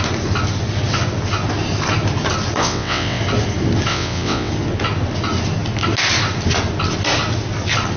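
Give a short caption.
Magic: The Gathering cards being handled and set down on rubber playmats: a few short, sharp taps and clicks.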